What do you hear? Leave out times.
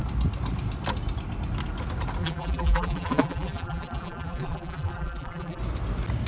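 Metal clinks of a spanner and loose bolts against a truck gearbox casing as it is worked on by hand.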